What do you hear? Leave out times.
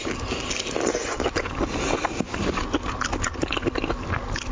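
Large red shrimp being peeled by hand close to the microphone: the shell and legs crackle and snap as they are pulled away, over a steady faint hum.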